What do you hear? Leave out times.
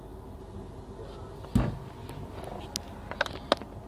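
Train running with a steady low rumble.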